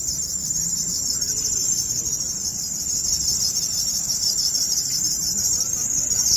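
Crickets trilling in a dense, steady, high-pitched chorus, a little louder near the end.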